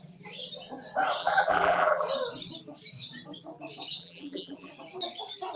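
A rooster crows once, loudly, for about a second and a half, starting about half a second in. Small caged parrots chirp continuously in the background.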